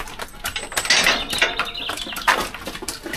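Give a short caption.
Irregular knocks and clatter in a concrete cattle passage: a metal gate being handled and boots on the wet concrete.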